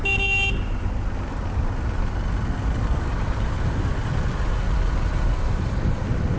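Motorcycle on the move in traffic: a steady low rumble of wind on the microphone mixed with engine and road noise, with a short single horn beep about half a second in.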